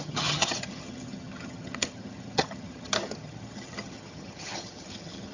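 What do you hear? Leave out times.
Waxed-paper trading-card pack wrapper crinkling and tearing as it is pulled open.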